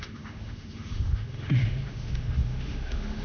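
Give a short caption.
Handling noise and faint clicks of a Shimano Stella SW 8000PG spinning reel as its handle is screwed into the body.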